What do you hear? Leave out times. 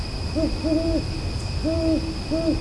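Owl hooting faintly.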